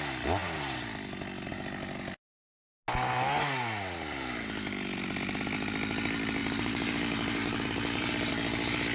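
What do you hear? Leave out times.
Two-stroke chainsaw cutting through fallen branches, its engine pitch wavering under load.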